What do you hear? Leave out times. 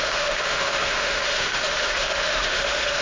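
Steady, unbroken hiss of falling rain.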